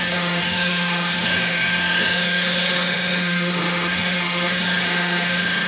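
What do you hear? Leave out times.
CNC oscillating knife cutter running as its vibrating blade cuts cardboard: a steady, even machine buzz with a hiss over it.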